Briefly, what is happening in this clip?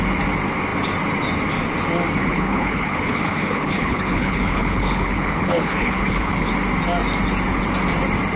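Kirloskar diesel engine of a JCB 3DX backhoe loader running steadily under working load as the backhoe digs, with a few short sharp knocks.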